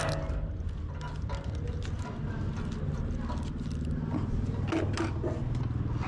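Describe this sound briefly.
Plastic cable ties ratcheting as they are zipped tight around a bundle of fiber-optic drop cables, among scattered clicks and knocks of the cables being handled. The sharp sounds are spread out.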